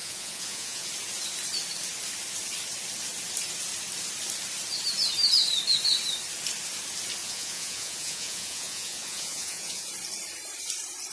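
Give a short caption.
Steady rain hiss on garden foliage and ground.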